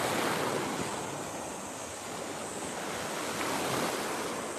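Small waves washing up over a sandy beach: a steady surf wash that eases off and swells again as the water runs in over the sand.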